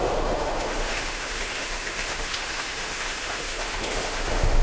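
A brook running steadily: an even rush of flowing water.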